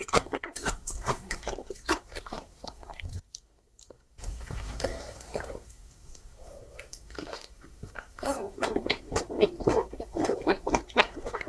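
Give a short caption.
Close-miked eating of creamy shrimp spaghetti.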